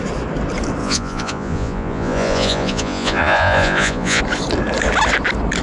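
Scrapes, rustles and small metallic clicks and jingles of a tree climber's hands and gear working against a trunk, with a brief louder rustle about three and a half seconds in.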